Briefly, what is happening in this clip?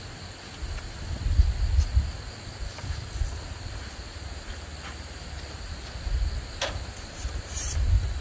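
Repeated short scraping or rubbing strokes, coming in runs with pauses between them.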